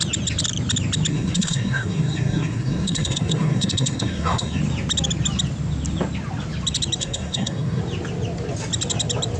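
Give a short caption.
Woodpecker (pelatuk beras) calling: repeated sharp, high chips and quick rattling series of ticks.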